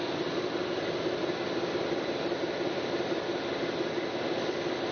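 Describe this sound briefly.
Steady drone of machinery running in a spray-painting workshop: an even hiss with a steady, slightly pulsing hum, no change throughout.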